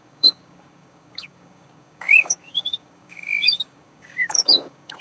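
Bird chirps and whistles played back from sampled bird calls laid out with randomized timing into an ambience. Short single calls come at uneven gaps, several of them sliding up in pitch.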